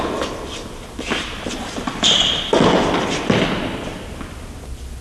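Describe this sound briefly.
Tennis balls struck by racquets and bouncing on an indoor hard court during a doubles rally.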